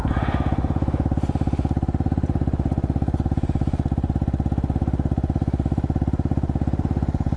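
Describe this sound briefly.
Motorcycle engine running steadily at an even pitch.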